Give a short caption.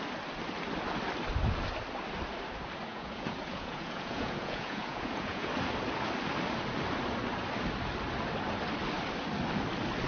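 Sea surf washing against a rocky cliff shore, with wind buffeting the microphone in a few gusts.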